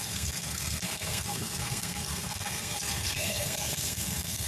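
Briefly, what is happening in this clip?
Steaks sizzling faintly on a charcoal grill, with a few sharp clicks.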